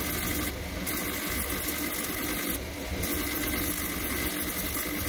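Water-fed Diamond Pacific lapidary grinder running, with a fine-grit wheel turning under a trickle of water while a small prophecy stone (limonite and hematite) is held against it and sanded. The grinding turns briefly brighter and hissier twice, about a second in and about three seconds in.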